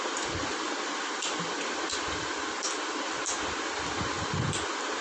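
Eating sounds at close range: scattered small clicks of chewing and lip smacking and the soft squish of curry and bread handled by hand, over a steady hiss, with a soft thump against the table near the end.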